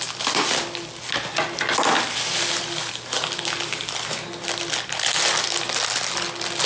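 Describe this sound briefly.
Clear plastic wrapping crinkling and rustling in irregular bursts as it is pulled open by hand to unwrap a watch.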